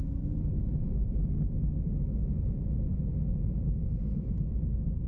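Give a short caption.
Cabin noise of an Airbus A321neo with its Pratt & Whitney geared turbofans, a steady engine and airflow rumble on final approach.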